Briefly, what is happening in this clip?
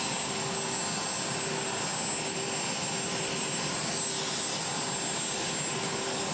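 Aircraft turbine engine running steadily on the ramp.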